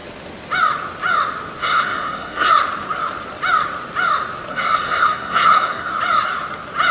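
Crow cawing: a series of about a dozen calls, roughly one every half to three-quarters of a second.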